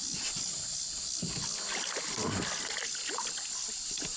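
A small channel catfish splashing at the surface as it is reeled in beside a kayak, with scattered knocks and rattles from the rod, reel and hull; the loudest splash comes about halfway through. A steady high insect hiss runs underneath.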